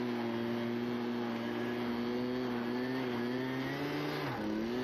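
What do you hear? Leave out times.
Gas handheld leaf blower running loud and steady at high throttle, blasting snow off a railroad switch.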